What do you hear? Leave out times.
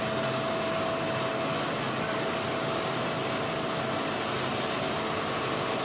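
Cupola furnace's air-blast blower running steadily: a loud, even rush of air with a steady whine.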